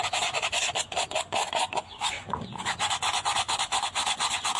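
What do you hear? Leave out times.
Scouring sponge scrubbed fast back and forth over the rusty steel body of an antique stove to take off the rust: a rapid, scratchy rubbing in long stretches broken by short pauses.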